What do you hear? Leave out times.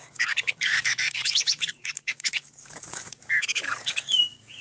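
Silver-eared mesia singing.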